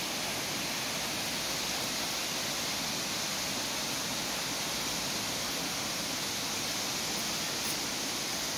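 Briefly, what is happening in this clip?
Steady rush of water from a waterfall.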